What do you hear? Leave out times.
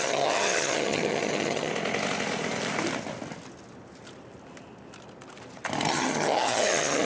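Holzfforma G111 top-handle two-stroke chainsaw revving and cutting through maple limbs overhead in repeated bursts, the engine pitch rising and falling with each cut.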